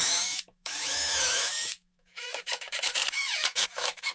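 Cordless drill with a countersink bit running twice, about a second each, its pitch rising and falling as it bores countersunk pilot holes in plywood. From about two seconds in, a cordless impact driver hammering in rapid clicks as it drives a screw.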